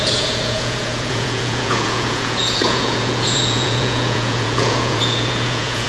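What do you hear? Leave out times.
Steady hum of the indoor tennis hall's ventilation fans.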